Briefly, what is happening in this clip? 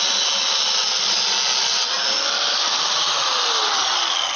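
Corded angle grinder running at full speed, cutting through a stuck metal part that would not come out.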